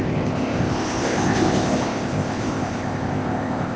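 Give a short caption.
1325 CNC wood router running: a steady machine hum from the spindle.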